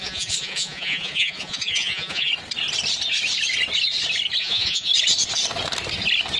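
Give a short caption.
A flock of budgerigars chattering and chirping all at once, a dense, continuous twittering of many birds.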